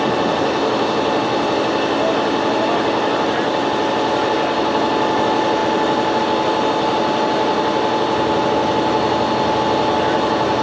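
Crane engine and hydraulics running steadily under load as the crane hoists a hydroplane on slings, a heavy hum with a constant whine over it.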